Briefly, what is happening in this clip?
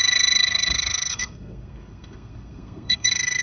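Metal detecting pinpointer giving a continuous high-pitched buzzing alert as it sits over a metal target in the hole.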